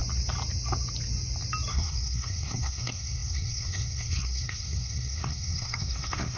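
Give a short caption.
A cat eating dry kibble mixed with canned food from a bowl.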